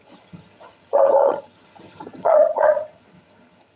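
Three short vocal calls: one about a second in, then two in quick succession about two and a half seconds in.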